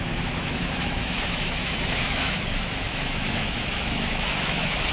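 Floodwater rushing and splashing along the side of a car as it drives through a flooded street: a steady rushing hiss over a low rumble.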